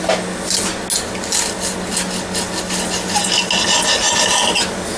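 Steak knife sawing through a cooked steak on a plate, the fork and blade clicking against the plate. A few light clicks about a second in, then a rasping run of quick sawing strokes near the end, over a steady low hum.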